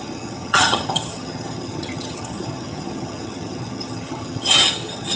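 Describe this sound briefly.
Kitchenware clinking and knocking as oil is strained from a pan through a plastic strainer into a china bowl.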